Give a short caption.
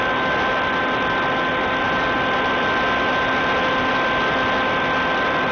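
Aircraft motor running at a constant speed under an even rush of wind, heard from a camera on board: a steady, loud drone with a few unchanging tones.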